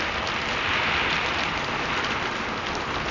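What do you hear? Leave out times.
Steady rain falling on a sheet-metal roof: a dense patter of individual drop taps over an even hiss.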